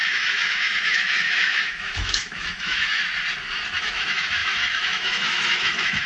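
Hobby Engine RC excavator's small electric track motors and gearboxes whirring steadily as it crawls down the trailer's metal ramps, with low thuds about two seconds in and near the end as the tracks drop onto the ramps and floor.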